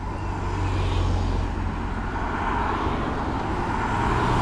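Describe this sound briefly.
Highway traffic going by close at hand: a steady low rumble with vehicles swishing past one after another.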